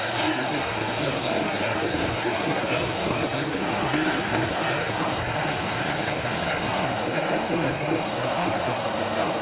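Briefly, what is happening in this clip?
Jet engines of a Qatar Airways Airbus A330 running steadily at low taxi power: an even rush with high steady whines on top and no rise in thrust.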